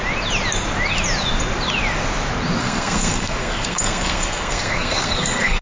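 Birds singing, many quick sliding whistled notes, over the steady rush of creek water, with a few light clicks.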